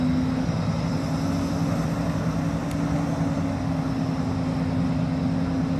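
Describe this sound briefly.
Fire apparatus diesel engine running at raised revs to drive its pump: a steady drone with a fainter high whine, both drifting slowly up and down in pitch.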